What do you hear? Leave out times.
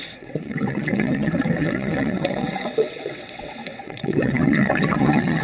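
Scuba diver's regulator breathing heard underwater.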